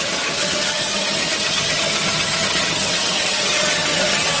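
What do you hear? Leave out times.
Steam-powered sawmill's large circular saw blade cutting through a log: a loud, steady sawing whine whose pitch wavers up and down as the load on the blade changes, over a steady low hum.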